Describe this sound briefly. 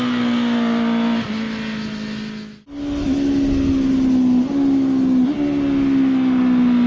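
BMW S1000RR's inline-four engine pulling hard through bends, its note rising and falling with several sudden pitch steps as it changes gear.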